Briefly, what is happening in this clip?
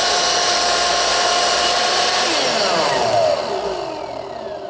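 Skil MS6305-00 10-inch dual bevel sliding miter saw, with its 15-amp motor and 40-tooth finish blade, running at full speed as it cuts through a piece of wood molding.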